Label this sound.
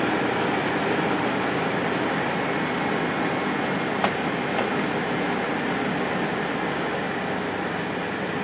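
truck engine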